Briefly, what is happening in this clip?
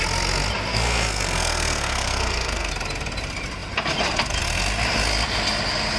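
Mahindra tractor's diesel engine running steadily, working a tow chain to pull a loaded trailer stuck in mud.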